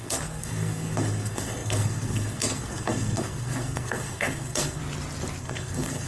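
A spatula stirring diced eggplant in thick tomato sauce in a metal pan, with irregular scrapes and taps against the pan as the dish simmers, over a low steady hum.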